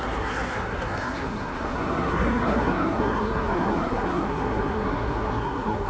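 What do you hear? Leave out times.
Street traffic: a vehicle passing.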